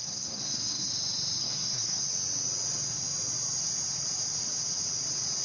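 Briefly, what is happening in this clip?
Steady, high-pitched insect chorus that swells and eases in long waves.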